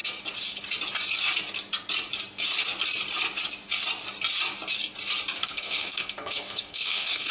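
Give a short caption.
A wooden spoon stirring a liquid in a stainless steel pan, scraping and knocking against the metal sides in quick strokes.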